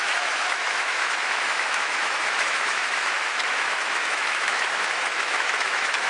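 Large audience applauding steadily at the close of a speech.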